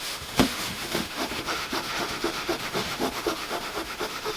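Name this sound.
heat gun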